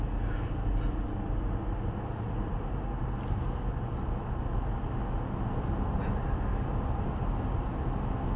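Steady road noise and engine hum of a car driving at freeway speed, heard from inside the cabin.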